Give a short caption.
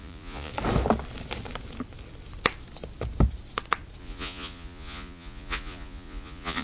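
Hearts of dried gym chalk (Ader brand), made from only chalk and water, crumbling and crunching as they are crushed by hand: a running patter of small crackles with a few louder crunches spread through.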